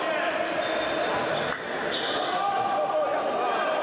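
Futsal ball being kicked and bouncing on a sports-hall floor, with one sharp kick about two seconds in, among players' voices echoing in the hall.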